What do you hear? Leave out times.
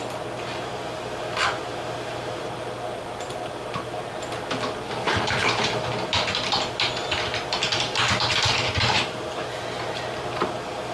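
Typing on a computer keyboard: a few scattered key clicks.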